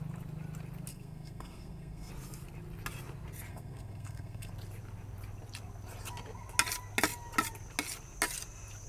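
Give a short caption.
Spoons clinking and scraping on plates of fried rice, with chewing, as people eat fast.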